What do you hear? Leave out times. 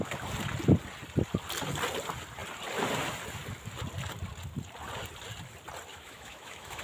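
A wet gill net being hauled by hand over a small boat's side, water splashing and dripping off it, with a few sharp knocks early on and wind buffeting the microphone.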